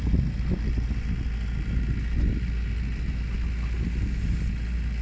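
A small fishing boat's engine running steadily as the boat moves across the water, with wind buffeting the microphone in an uneven low rumble.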